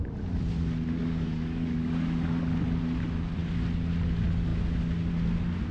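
Jet ski engine running at a steady pitch, with a rushing hiss of water and wind setting in about half a second in; the engine note shifts about five and a half seconds in.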